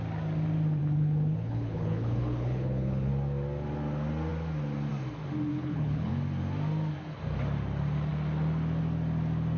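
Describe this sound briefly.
Off-road 4x4's engine working under throttle, its pitch swinging up and down.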